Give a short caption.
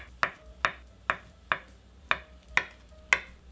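Chef's knife chopping on a wooden cutting board.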